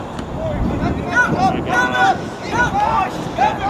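Several voices shouting short calls across an outdoor soccer field during play, over wind rumbling on the microphone.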